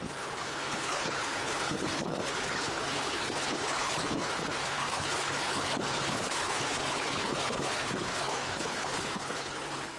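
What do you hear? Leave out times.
Strong gusty wind buffeting the microphone, a continuous rushing with frequent sharp gusts.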